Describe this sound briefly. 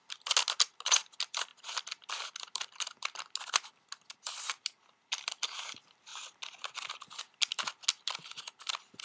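Plastic pieces of a hand-held turnstile sliding puzzle clicking and clacking rapidly and irregularly as they are shifted around during a solve.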